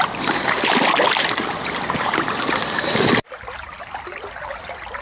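Water sloshing and splashing as someone wades through a stream in boots, with one loud splash about a second in. The sound cuts off suddenly a little past halfway, leaving only faint background noise.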